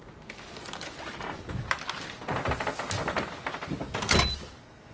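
A door being handled: a string of irregular knocks and rattles, then a louder clunk about four seconds in.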